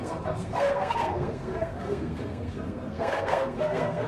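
Mostly speech: a man talking in French into a handheld microphone during an interview.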